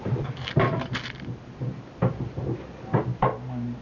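Knocks and clatter of wooden frame battens and metal corner brackets being handled on a bench: a quick cluster of sharp knocks about a second in, then single knocks near two, three and three and a half seconds.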